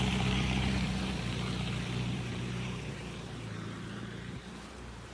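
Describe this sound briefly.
Land Rover engine running steadily as it drives through a ford, with water splashing and rushing off its bow wave. Both fade as the vehicle pulls away.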